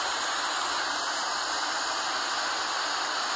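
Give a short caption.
Ouzoud waterfalls pouring over the cliff, their water rushing in a steady, unbroken hiss.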